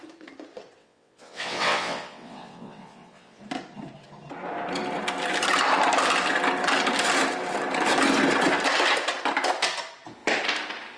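Refrigerator door dispenser running as it fills a plastic water bottle with ice water: a steady rush with a motor hum lasting about five seconds, after a shorter burst about one and a half seconds in.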